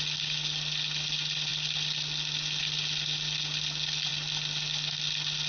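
Underwater reef ambience: a steady crackling fizz of countless tiny clicks, typical of snapping shrimp, with a constant low hum underneath.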